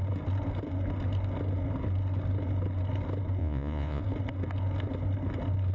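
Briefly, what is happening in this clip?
Steady loud drone and rumble of a bicycle rolling on asphalt, heard through a seat-post-mounted GoPro Hero 2 in its housing: road vibration and wind carried into the camera.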